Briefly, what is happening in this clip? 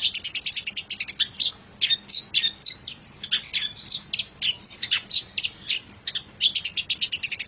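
Long-tailed shrike (cendet) singing.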